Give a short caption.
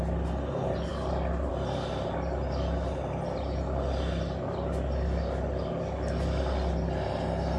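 Steady low outdoor rumble that swells and fades slightly, with a few faint clicks and no distinct events.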